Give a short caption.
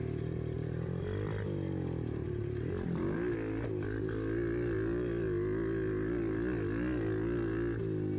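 Kawasaki KLX110 pit bike's small four-stroke single-cylinder engine running while being ridden, its pitch rising and falling as the throttle is worked.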